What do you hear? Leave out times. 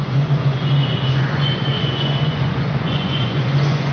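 Chalk drawing a line on a chalkboard, giving a few faint, brief high squeaks over a steady low room hum.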